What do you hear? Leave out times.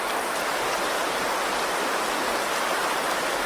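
Shallow Virgin River flowing over stones with a steady rush.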